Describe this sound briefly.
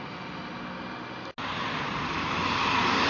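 Mercedes-Benz O500LE city bus pulling away, its engine note rising and dropping several times as it accelerates off.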